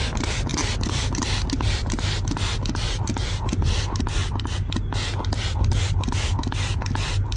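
K&N filter cleaner pumped from a trigger spray bottle onto a K&N panel air filter: quick, repeated hissing sprays, about three a second.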